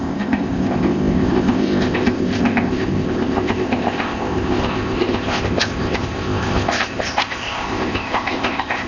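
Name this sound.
train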